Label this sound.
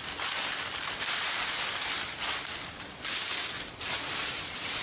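dry leaves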